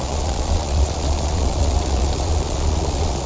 Soundscapes > Nature
Epping Forest ambience, Essex - UK
Forrest ambiance recording from Epping Forrest, Essex, UK. 6/1/26